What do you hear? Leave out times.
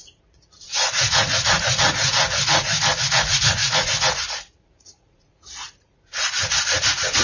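120-grit abrasive on a steel-rod crowning block scrubbed rapidly back and forth over mandolin frets, crowning them after levelling. Two long runs of quick strokes.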